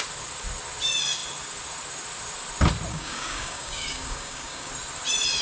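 Wooden coffee table parts being loaded into a pickup truck bed: one sharp, loud knock about three seconds in, with a couple of lighter knocks before it. Short high chirps come three times in the background.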